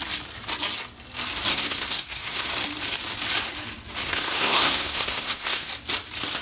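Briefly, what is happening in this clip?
Plastic cling wrap crinkling and crackling as it is pulled and crumpled off a bottle by hand, with a couple of short pauses.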